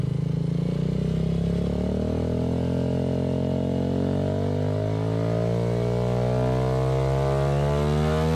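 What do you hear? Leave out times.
Single-cylinder engine of a Bajaj Avenger Street 150 running through an aftermarket Akrapovic-branded slip-on muffler. The revs climb slowly and hold high.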